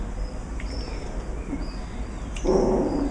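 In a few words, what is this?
puppy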